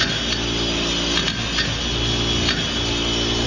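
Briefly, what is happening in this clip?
Bench grinder running with a carbide stump grinder tooth (1100-series green tooth) held against the spinning wheel: a steady motor hum under a grinding hiss.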